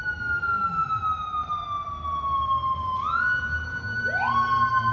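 Japanese police sirens wailing. A tone climbs quickly, holds, then sinks slowly before climbing again about three seconds in, and a second siren starts its climb about four seconds in, out of step with the first.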